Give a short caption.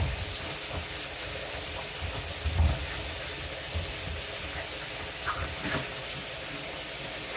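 Chicken party wings frying in oil in a skillet.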